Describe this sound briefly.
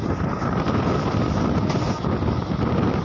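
MEMU electric train running at speed, heard from an open door of the coach: a steady rumble of wheels on the track mixed with wind on the microphone.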